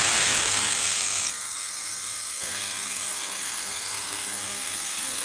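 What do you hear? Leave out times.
Benchtop ultrasonic cleaner running: a steady, high-pitched hiss and buzz from its water bath as a sample tube is held in it to be sonicated.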